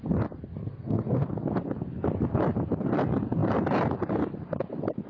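White stork working its bill through the twigs and straw of its nest, giving a dense, irregular rustling and crackling that starts abruptly and keeps on without a break.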